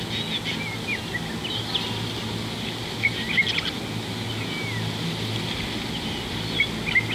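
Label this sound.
bird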